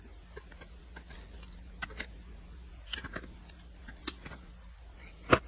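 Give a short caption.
Light metal clicks and scrapes from a bent-wire improvised pick working inside an old Southern Pacific railroad padlock clamped in a vise.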